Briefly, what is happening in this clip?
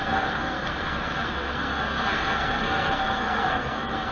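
Motorcycle running steadily at low riding speed.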